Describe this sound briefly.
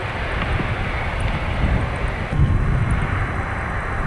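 Jet engines of the Airbus Beluga XL, its two Rolls-Royce Trent 700 turbofans, running steadily as the aircraft rolls along the runway.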